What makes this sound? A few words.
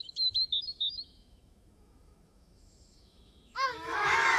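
bird chirps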